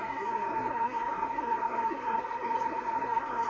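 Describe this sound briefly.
Kenwood R-2000 shortwave receiver audio: one strong, steady tone over band hiss, a digital-mode data signal on the 40 m band coming in very strong.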